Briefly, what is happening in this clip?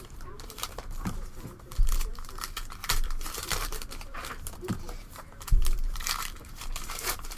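Foil trading-card pack wrappers crinkling and tearing as packs are ripped open by hand.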